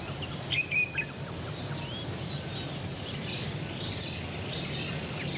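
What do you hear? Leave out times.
Outdoor wildlife ambience.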